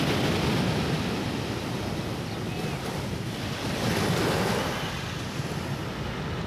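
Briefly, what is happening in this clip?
Small waves breaking and washing up a sandy beach.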